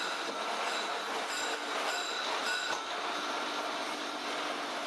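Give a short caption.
Colloid mill running steadily under load as it grinds raw meat into paste, its motor and grinding head giving a loud, continuous mechanical noise with a steady whine.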